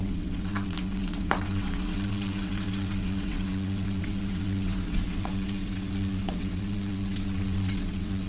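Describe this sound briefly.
Sisig sizzling in a hot cast-iron pan on a gas burner: a steady crackle with scattered sharp pops, over a steady low hum.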